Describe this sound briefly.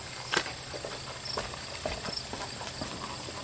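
Scattered footsteps and light knocks on pavement, irregular and sharp, over a steady low hum and a faint high whine.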